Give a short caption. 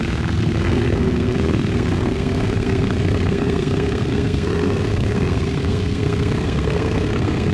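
Gorenoise recording: a loud, unbroken wall of harsh distorted noise, heaviest in the low end.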